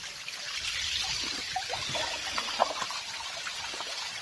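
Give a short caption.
Small spring-fed brook trickling steadily over stone ledges.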